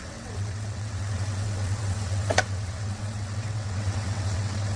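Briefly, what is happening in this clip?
Small drops of gram-flour batter deep-frying in hot oil, sizzling steadily.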